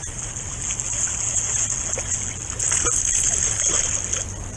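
A hooked fish splashing at the water's surface, loudest about three to four seconds in, over a steady high hiss.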